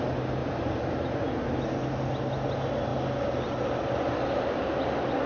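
Steady low background rumble with a faint hum of the kind distant road traffic makes; a few faint short high chirps sound about a half to two and a half seconds in.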